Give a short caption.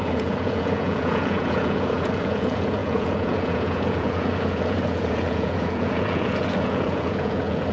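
Steady low drone of ship engines from tugboats and a large ferry manoeuvring.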